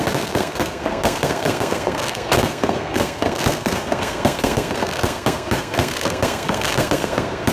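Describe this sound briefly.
Aerial fireworks display.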